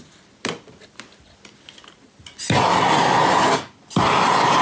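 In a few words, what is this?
blowtorch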